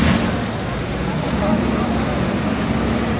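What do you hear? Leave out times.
Aston Martin Vanquish S V12 engine running at low revs as the car pulls away slowly.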